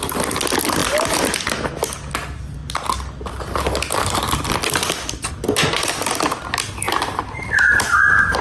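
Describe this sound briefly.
Plastic toy packaging crinkling and rustling as it is handled and opened, with many small clicks and taps.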